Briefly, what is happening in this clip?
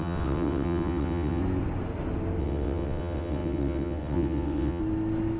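Kawasaki Z900's inline-four engine with an aftermarket performance exhaust running on the move under a heavy haze of wind and road noise.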